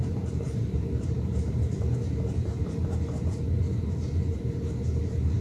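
Steady low room rumble with a faint steady hum, over which a small blender brush makes faint soft scratchy taps as it dabs acrylic paint onto a canvas panel.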